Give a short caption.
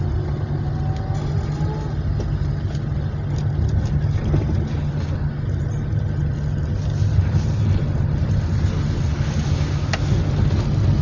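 Car driving along a wet road, a steady low engine and tyre rumble.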